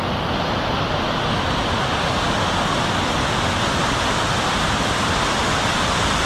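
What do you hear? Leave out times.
Waterfall on a rocky mountain stream, a steady rush of water cascading over rocks.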